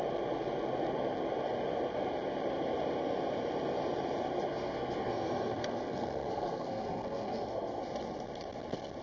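Steady road and tyre rush with engine hum inside a car driving at high speed on a motorway, picked up by a dashcam's microphone; it eases slightly near the end as the car slows, with one short click shortly before the end.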